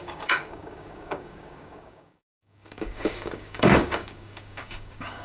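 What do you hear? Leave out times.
Cardboard speaker box handled and opened by hand.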